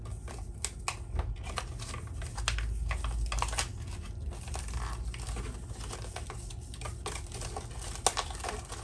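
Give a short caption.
White paper packet of candy-slime powder crinkling and rustling in small hands, in irregular crackles, as it is shaken and squeezed to empty it into a plastic tub.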